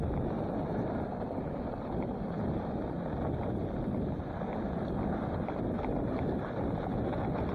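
Wind noise on the microphone over the steady rumble of skinny mountain-bike tyres rolling fast down a dirt trail, with small rattles and clicks from the bike over the bumps. The bike is an older cross-country bike with about 100 mm of front suspension only.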